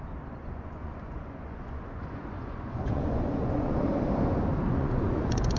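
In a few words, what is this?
traffic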